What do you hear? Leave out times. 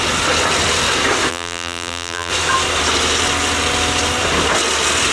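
Caterpillar 320C hydraulic excavator's diesel engine running steadily as the machine works, a constant low drone, with a few sharp cracks of breaking brush and branches.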